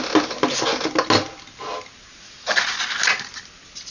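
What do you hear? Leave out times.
Hands handling an LED ring light and its tripod stand: clicks, knocks and rattles in a series of short bursts, with scattered single ticks between them.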